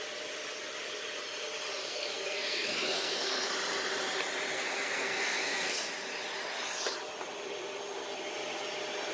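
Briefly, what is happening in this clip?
Dyson DC41 Animal Complete upright vacuum cleaner running, a steady rush of air over a faint motor hum.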